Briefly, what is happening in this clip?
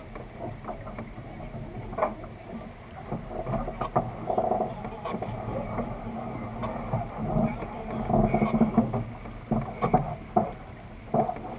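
Dufour 45e sailing yacht under way: a steady rush of water along the hull, with scattered sharp knocks and clicks from the deck.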